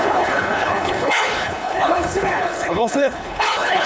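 Two short horn toots, about a second in and again just before the end, over the shouting and cries of a street crowd. A sharp click comes a little after three seconds.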